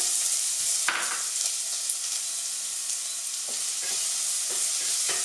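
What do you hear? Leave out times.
Chopped onion dropped into hot melted lard in a pot and sizzling hard, stirred with a spoon that clicks and scrapes against the pot.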